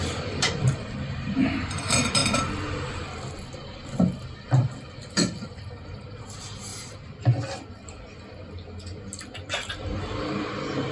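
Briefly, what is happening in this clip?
Spoons and cutlery clinking and tapping against ceramic plates and bowls during a meal.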